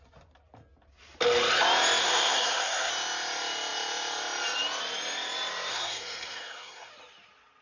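DeWalt compound miter saw starting up about one and a half seconds in and cutting through a pallet board with a steady whine. Near the end it is switched off and the blade winds down with a falling tone.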